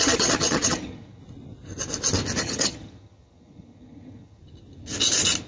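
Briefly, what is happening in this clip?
A large flat hand file rasping across the edge of a small etched metal kit part, filing off the cusps left by etching. There are three spells of strokes.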